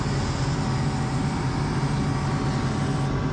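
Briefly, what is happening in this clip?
ASV RT-40 compact track loader's diesel engine running at a steady speed, heard from inside the operator's cab.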